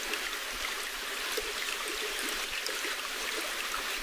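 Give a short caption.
Small stream running over stones, a close, steady trickle of water.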